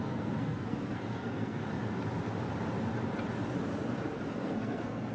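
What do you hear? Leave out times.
Steady engine and tyre noise heard from inside a moving car.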